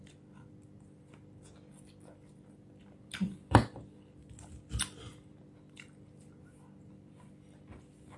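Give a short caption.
A person chewing a mouthful of crisp lettuce salad close to the microphone: scattered short crunches and sharp clicks.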